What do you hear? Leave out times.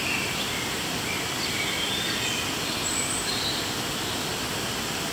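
Steady outdoor background hiss with faint, short bird chirps now and then.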